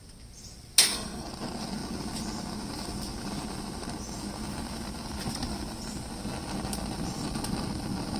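Solo Stove Pi Prime propane pizza oven being lit: a couple of faint clicks from the control knob, then a sudden loud burst as the gas catches about a second in, followed by the steady rushing of the burner flame.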